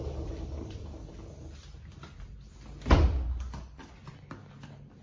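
A pit bull walking on a tile floor, its claws clicking lightly, with one loud thump about three seconds in.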